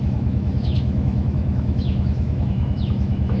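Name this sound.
bird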